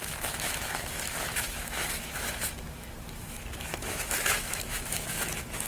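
Paper tissue rubbing and crinkling against a glass microscope slide as old oil is wiped off it, in faint uneven strokes.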